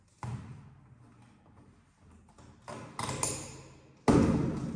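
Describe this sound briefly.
Cardboard parcel being handled by hand.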